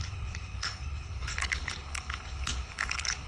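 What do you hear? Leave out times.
Plastic joints of a print-in-place articulated 3D-printed slug clicking sharply, one at a time, as it is bent by hand.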